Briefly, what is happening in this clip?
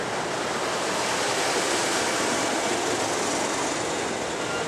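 Metro-North electric multiple-unit commuter train rolling into the station and slowing to a stop, a steady rush from wheels and running gear.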